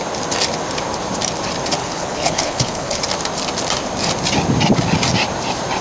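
Border terrier dogs making brief, low dog sounds amid many scattered sharp clicks.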